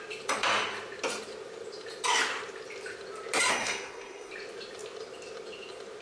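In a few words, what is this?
ladle and pan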